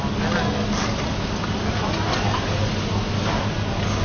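Supermarket ambience: a steady low hum from refrigerated display cases and store ventilation, with faint background voices.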